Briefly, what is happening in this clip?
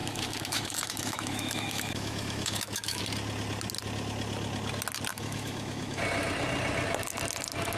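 A car engine idling steadily while its tyre rolls over plastic toys, crushing them with clusters of sharp cracks and snaps.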